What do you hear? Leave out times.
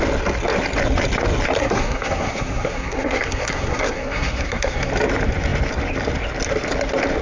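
2019 Marin Bobcat Trail 5 hardtail mountain bike rolling down a dirt singletrack: steady tyre noise on dirt and leaves with frequent short knocks and rattles from the bike over bumps.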